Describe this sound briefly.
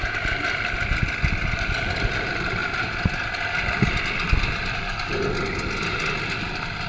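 Boat engine running steadily over water noise.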